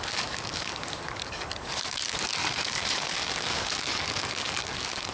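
Plastic packaging of solid fuel tablets crinkling and rustling as it is handled and opened, with a louder flurry of crackles about two seconds in.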